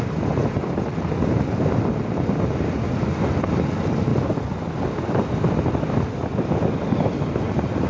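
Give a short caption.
Wind buffeting the microphone over the steady rumble of a moving vehicle's road and engine noise.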